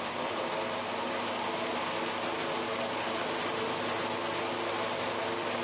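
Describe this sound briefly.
Waring high-powered commercial blender running at high speed, puréeing hummus smooth.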